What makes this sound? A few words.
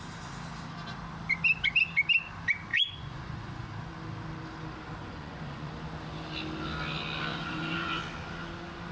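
bulbul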